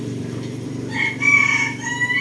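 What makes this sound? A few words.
rooster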